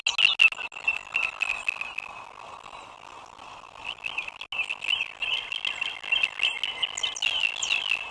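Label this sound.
chirping calls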